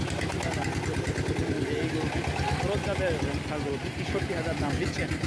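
A small engine idling with a rapid, even putter, under voices of people talking.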